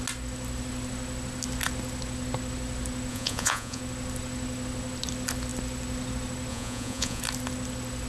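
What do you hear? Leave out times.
Ornate box turtle crunching a cockroach in its beak.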